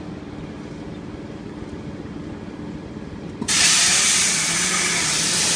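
CNC cutting machine's torch firing up and piercing steel plate: a sudden loud, steady hiss that starts about three seconds in and runs on as the cut begins. Before it there is only a low, quiet hum.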